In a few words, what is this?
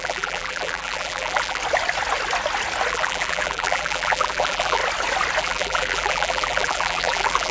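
water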